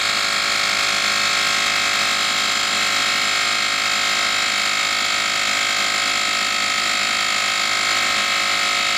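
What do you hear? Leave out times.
Cordless handheld tire inflator's compressor running steadily, faint and even, with a thin steady whine of several tones while it pumps up a car tire.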